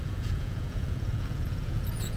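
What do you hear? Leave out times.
Steady low rumble of motor vehicles on the road, with a few short clicks and rattles.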